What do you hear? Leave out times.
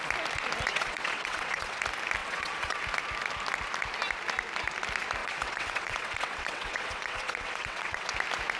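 Audience applause.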